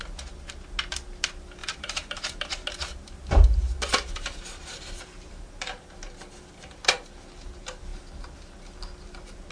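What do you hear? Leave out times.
Small plastic clicks and taps from handling and fitting the parts of an N gauge model turntable motor kit, irregular and scattered.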